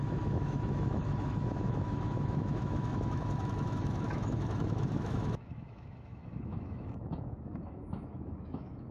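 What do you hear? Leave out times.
Brush Type 2 (Class 31) diesel locomotive D5627 idling with a steady low rumble and a thin whine.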